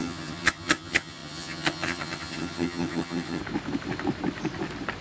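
Plastic tub of crumbled bread and soy bait being shaken by hand to mix it. A few sharp clicks come about a second in, then a fast, even run of dull knocks as the mix is tossed against the plastic.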